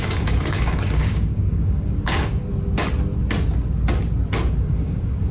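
Wrapped chocolates being handled and dropped into small gift boxes: a crinkling burst of wrapper and paper noise, then five sharp clicks about half a second apart as pieces go in one by one, over a steady low room hum.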